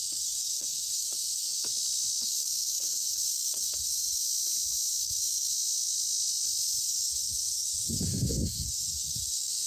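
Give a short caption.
Insects keeping up a steady, high-pitched buzzing drone outdoors.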